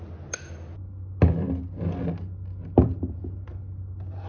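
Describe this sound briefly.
Handling noises: a sharp click with a brief high ring.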